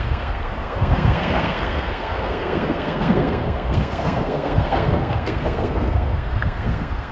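River water rushing and splashing around a kayak's bow and paddle blades as it is paddled through a shallow riffle. Wind buffets the microphone, adding an uneven low rumble.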